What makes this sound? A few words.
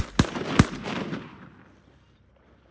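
shotgun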